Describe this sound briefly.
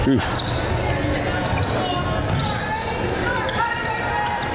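A basketball dribbled on a hardwood gym court during play, over a steady low murmur of crowd and faint voices in a large hall.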